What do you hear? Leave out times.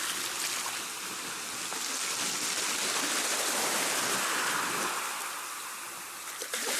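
Choppy sea washing.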